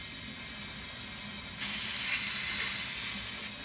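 Air hissing out of the air vent on a hot-water boiler's supply pipe as trapped air is bled from the refilled heating line. The hiss swells louder about two seconds in for nearly two seconds, then drops back to a steady lower hiss.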